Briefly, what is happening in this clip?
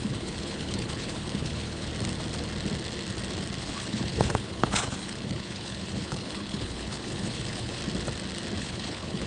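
Road noise inside a moving car on a wet road: a steady hiss with a low hum underneath, broken by a few short knocks.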